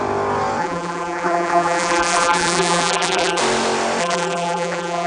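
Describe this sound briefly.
Top Sportsman drag car launching and accelerating hard down the strip, its engine note climbing steadily in pitch.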